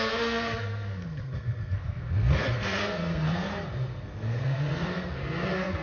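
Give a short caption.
Rally car engines at full throttle, several cars in turn, revving up and dropping back through gear changes as they come past and go away.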